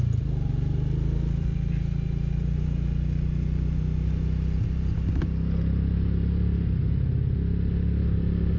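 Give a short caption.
Motorcycle engine running while being ridden.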